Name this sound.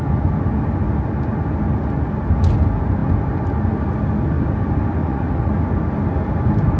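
vehicle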